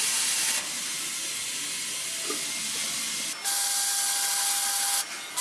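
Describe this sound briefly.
Takamaz XV-3 vertical CNC lathe machining small metal toy car wheels. A steady hiss of coolant spray and cutting runs over a faint steady whine from the spindle and tooling.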